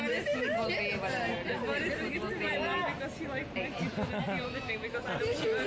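Several people talking over one another close by: overlapping conversation with no other sound standing out.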